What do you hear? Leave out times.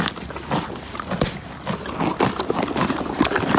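An equine (pony or donkey) crunching and chewing raw carrots close to the microphone: irregular crisp crunches with a few sharper snaps as pieces break.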